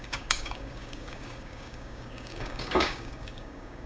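A few faint clicks about half a second in and one louder soft knock about three seconds in, as a USB tester and connector are handled on the workbench.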